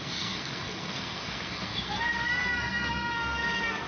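A domestic cat meowing once, a single long, level-pitched call of about two seconds starting about halfway through, over a faint steady hum.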